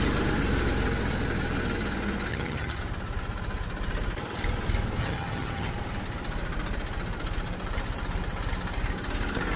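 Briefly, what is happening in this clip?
A steady, continuous motor-like drone.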